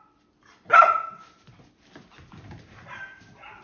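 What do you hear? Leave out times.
Golden retriever puppies barking in short, high-pitched barks.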